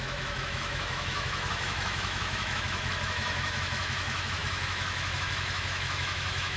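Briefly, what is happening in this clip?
A 1999 Ford F-350 Super Duty's 7.3 L Power Stroke V8 turbodiesel idling steadily.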